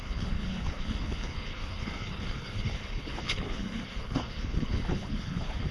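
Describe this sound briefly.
Wind buffeting the microphone over choppy open water: a steady, gusty low rumble.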